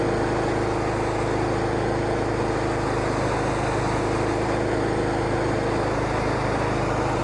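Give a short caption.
A 13-horsepower engine driving a high-pressure sewer-jetting pump, running steadily under load at about 250 bar while the wash gun sprays, with a broad hiss over the steady engine note.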